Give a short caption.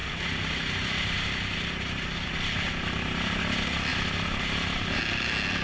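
2008 Yamaha YZ450F's single-cylinder four-stroke engine running under way.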